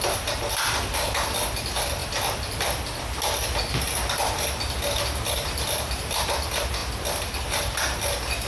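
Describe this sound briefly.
Scattered light clicks and knocks of an airsoft M4 rifle and its grenade launcher being handled.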